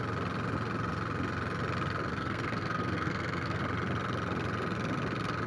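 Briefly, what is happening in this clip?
Upright two-cylinder 'dompeng' diesel boat engine running steadily at speed, mixed with water and wind noise.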